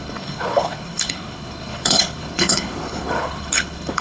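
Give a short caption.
Metal spoon and fork clinking and scraping against a plate while scooping up rice and scrambled eggs, in about ten sharp, irregular clinks.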